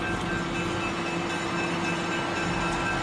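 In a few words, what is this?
passenger train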